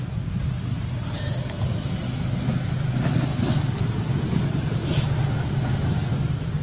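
A steady low rumble, with a few faint short clicks a little past the middle.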